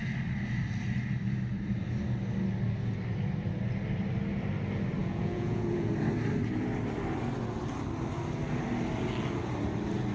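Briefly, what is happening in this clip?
Street stock race cars' engines running laps on a dirt oval, over a steady low hum.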